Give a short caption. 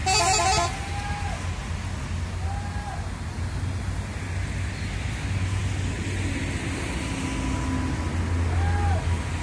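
Scania K410iB coach's diesel engine rumbling as it pulls in and stands.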